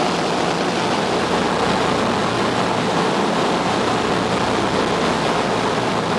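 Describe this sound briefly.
Douglas DC-3's radial piston engines and propellers running steadily in flight, heard from inside the aircraft.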